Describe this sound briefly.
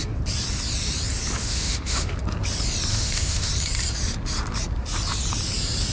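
Aerosol spray paint can hissing in long bursts, broken by many short pauses where the nozzle is let go. A steady low rumble runs underneath.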